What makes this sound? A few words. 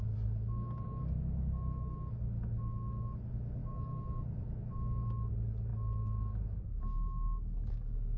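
reversing alarm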